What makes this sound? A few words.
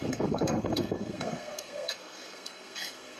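spoon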